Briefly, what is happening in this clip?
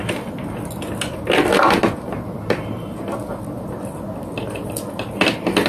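Clear faceted beads clicking and rattling against each other as hands string them onto nylon thread: a few separate short clatters.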